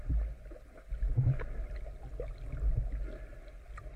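Underwater camera sound: a low, uneven water rumble that swells and fades, with a few faint clicks.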